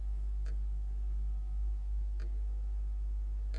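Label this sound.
touchscreen taps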